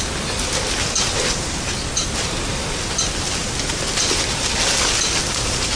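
Soft rustling of the backpack's nylon fabric and thread as half-hitch knots are tied off by hand, a little louder about four and a half seconds in. A light tick repeats about once a second.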